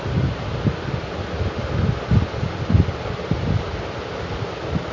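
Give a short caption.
Cloth rustling and irregular soft low knocks as hands work a needle and thread through fabric stretched in a wooden embroidery hoop, over a steady hiss.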